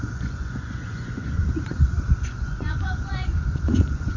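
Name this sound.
horse hooves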